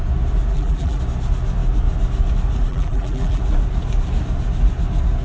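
Salt mill being twisted over a dish of asparagus, a steady gritty grinding with fine rapid strokes, over a steady low hum.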